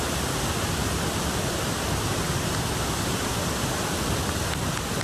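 A waterfall and a muddy river swollen by monsoon rain rushing over rocks make a loud, steady noise.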